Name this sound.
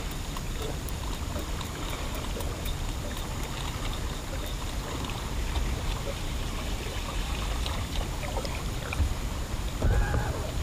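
trolling motor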